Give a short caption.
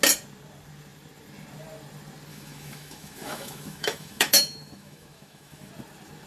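Metal ladle scraping and clinking against an aluminium pressure-cooker pan as thick rose apple jam is stirred while it cooks down to thicken.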